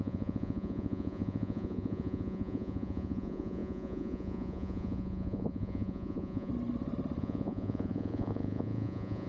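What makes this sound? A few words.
motorcycle engine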